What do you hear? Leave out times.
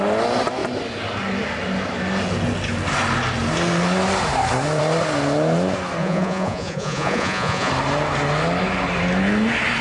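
Mitsubishi Lancer Evolution rally car's engine revving hard.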